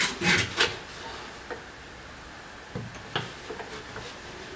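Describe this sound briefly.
Electric drill boring a hole through the metal wall of a Swiss Volcano stove.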